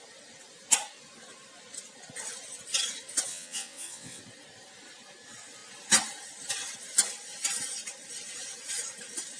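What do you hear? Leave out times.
Steel ladle stirring a stainless steel pot of thick, nearly cooked thandai sugar syrup, clinking and scraping irregularly against the pot's sides and bottom. At times a soft hiss comes from the thick syrup bubbling and spattering.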